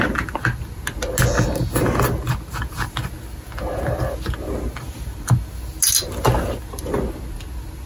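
Small clicks and faint handling rustles as a small remote-control switch is being taken apart by hand, with a sharper click about six seconds in.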